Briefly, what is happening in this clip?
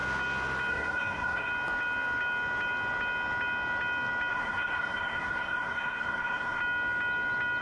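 Railroad grade-crossing warning bell ringing continuously while the crossing is active.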